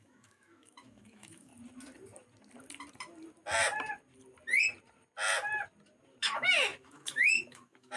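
Birds calling: several short harsh calls and two sharp squawks that rise steeply in pitch, the loudest in the middle of the stretch.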